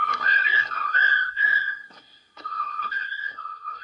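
A whistled tune of held notes stepping between a few pitches, over a steady tread of footsteps, about three a second. It breaks off briefly about two seconds in, then resumes.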